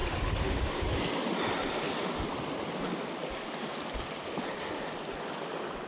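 Small sea waves washing against shoreline rocks, a steady surf wash, with gusts of wind rumbling on the microphone about half a second in and again near the end, where a few sharp clicks are also heard.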